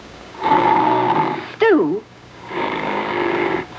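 Man snoring: two long snores with a short whistle between them, about two seconds in, that dips and rises in pitch on the out-breath.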